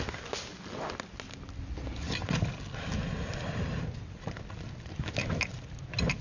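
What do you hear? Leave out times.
Small wood campfire crackling and hissing, with irregular sharp pops and clicks as burning sticks and embers are scraped and pushed about with a folding shovel.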